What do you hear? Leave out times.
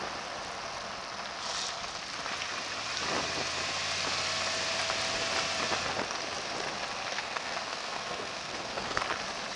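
Wind rushing over a camera microphone mounted outside on the front of a 1992 Chevy Suburban, with tyre and road noise from the moving vehicle.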